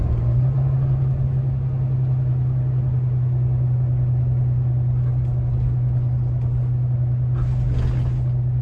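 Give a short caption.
Volvo B9TL double-decker bus under way, heard from the upper deck.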